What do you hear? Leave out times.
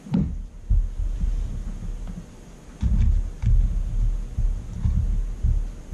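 Handling noise of nitrile-gloved hands working on a small revolver's grip frame.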